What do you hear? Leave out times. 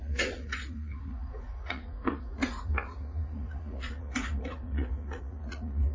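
Metal spatulas tapping and scraping on a frozen ice cream sheet on the stainless steel cold plate of a rolled-ice-cream pan.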